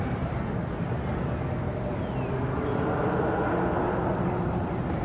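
Steady outdoor background rumble that swells a little near the middle, with a faint, short falling whistle about two seconds in.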